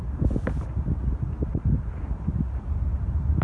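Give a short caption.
Wind rumbling on the microphone, with a few sharp thuds of a football being struck in a shot-stopping drill.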